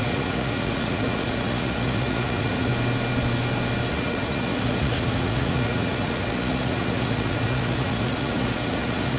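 Steady low machine hum of laboratory equipment with a few faint, constant high-pitched whine tones over it.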